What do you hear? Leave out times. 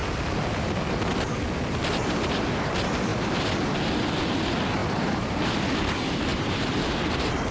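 Steady wind noise buffeting the microphone, mixed with the engine of a Suzuki DR650RSE single-cylinder motorcycle running at an even cruising speed.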